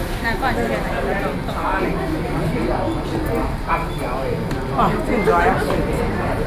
瑞芳火車站, New Taipei City - On the platform
New Taipei City, Taiwan, 13 November 2012, 13:10